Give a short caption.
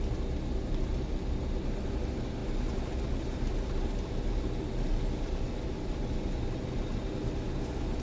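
Semi-truck's diesel engine running steadily, with tyre and road noise on a snow-covered highway, heard from inside the cab while driving.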